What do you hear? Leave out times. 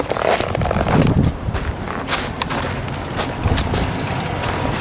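Footsteps crunching on a thin layer of snow over frozen ground, irregular and close.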